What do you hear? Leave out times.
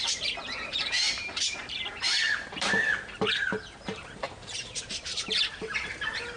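Birds in a pigeon loft: a dense run of short, high chirps and calls, with a few lower curving calls among them.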